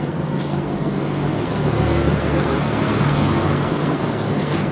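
Cloth wiping marker writing off a whiteboard: a steady rubbing swish, strongest in the middle.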